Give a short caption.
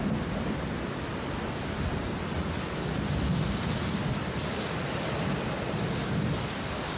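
Thunderstorm: steady rain with rolling thunder.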